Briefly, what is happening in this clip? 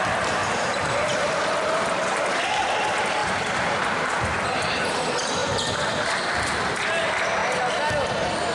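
Indoor basketball game: a basketball bouncing on a wooden court amid players' and spectators' shouting, with the echo of a large gym hall.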